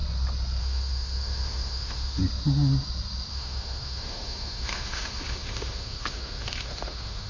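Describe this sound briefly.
Steady high chirring of insects, with scattered short clicks and taps from tools and parts being handled.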